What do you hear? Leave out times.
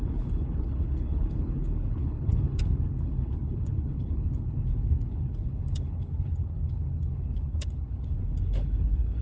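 Car driving: steady low road and engine rumble.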